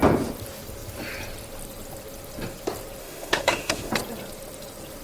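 A refrigerator door thumps shut, followed about three and a half seconds later by a quick cluster of light clicks and clinks.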